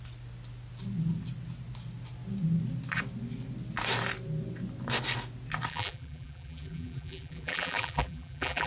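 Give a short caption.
Slime being pressed and squished.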